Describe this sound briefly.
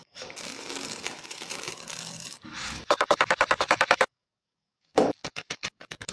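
A run of short, close-miked food-preparation sounds in quick cuts: thick peanut butter plopping into a bowl, knife scraping and spreading, a fast run of even knife strokes, and crisp scraping and cracking as the sandwich is assembled and cut on a wooden board.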